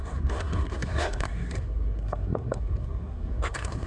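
A switched-off circular saw being handled in leather gloves: rubbing, scraping and rattling of its metal base plate and guard, with three short clicks in quick succession about two and a half seconds in.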